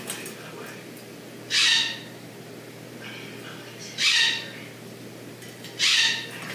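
An African grey parrot bathing in a water dish: three short bursts of splashing and wing flapping, about two seconds apart.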